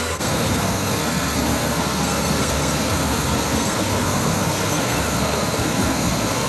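Small waterfall cascading over rock ledges into a shallow pool, a steady rushing of water.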